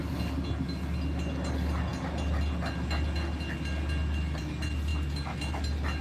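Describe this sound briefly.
Double-decker commuter train with its diesel locomotive running.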